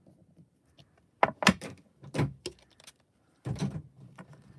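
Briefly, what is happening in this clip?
Plastic ink-pad cases being opened and shut, and a silicone stamp being inked and pressed onto card on the desk: a scattered run of clicks, taps and knocks with short quiet gaps between.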